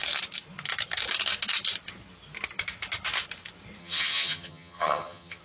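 A knife cutting through raw, peeled sweet potato held in the hand: quick crisp snapping cuts in about three runs, the last one short.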